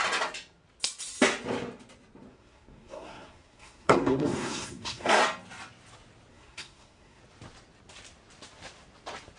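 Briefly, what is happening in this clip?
Angle grinder cutting a sheet-metal truck fender in several bursts of varying length, with clatter from the fender being handled between cuts.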